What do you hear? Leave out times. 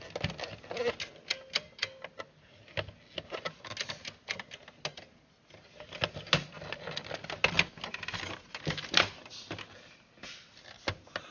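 Hard plastic parts of a large Transformers toy clicking, knocking and rattling as they are handled and pushed together, in irregular sharp clicks and taps.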